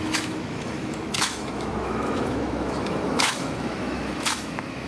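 Sharp clacks of honor guards' boots striking stone paving in a slow march, about one a second and unevenly spaced.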